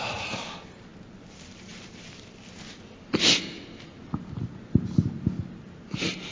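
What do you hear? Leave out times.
A man's breathing and sniffing close to a handheld microphone as he holds back tears.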